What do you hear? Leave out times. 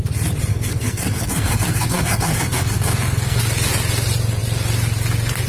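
Curved hand pruning saw cutting through coffee tree branches in quick back-and-forth strokes, in two bouts, with the rustle of leafy branches being pulled aside.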